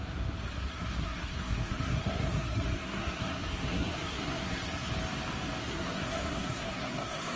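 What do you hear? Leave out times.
VL11M two-section electric locomotive hauling a freight train past at close range.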